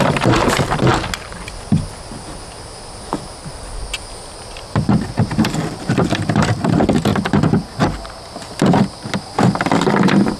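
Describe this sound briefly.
Dried mortar being broken and picked out of the ribbed underside of a shower base: irregular knocks, crunches and the clatter of chunks, coming in bursts with short lulls.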